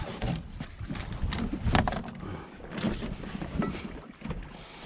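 Wind buffeting the microphone aboard a small sailboat, with scattered knocks and clatter from gear being handled in the cockpit; one louder knock about two seconds in.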